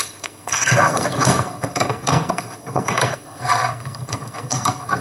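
3D-printed plastic track links and a small wheel clicking and rubbing under the fingers in irregular knocks, as the last small wheel is pressed in to tension the track.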